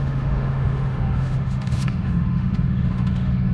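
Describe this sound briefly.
A vehicle or machine engine idling steadily, with a few short knocks and scrapes over it.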